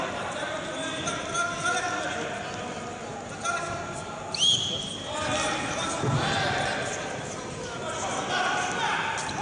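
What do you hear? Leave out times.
Voices calling across a wrestling hall.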